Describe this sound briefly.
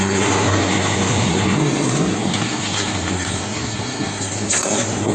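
Steady low mechanical hum, with a few light clicks and taps.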